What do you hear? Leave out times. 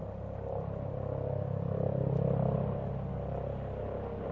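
Helicopter flying over close by.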